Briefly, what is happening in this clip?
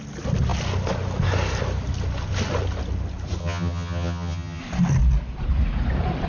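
Water splashing and sloshing in large plastic tubs as a sea otter and a black bear play in them, with several sharp, loud splashes and knocks against the tub.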